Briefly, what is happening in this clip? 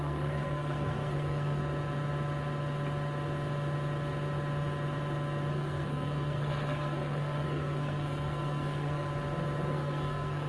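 Steady electrical hum: a constant low drone with several fixed higher tones above it, unchanging throughout.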